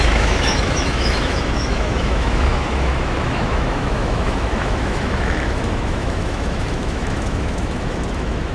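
Steady city street traffic noise: a continuous low hum of vehicle engines and tyres, a little louder in the first few seconds.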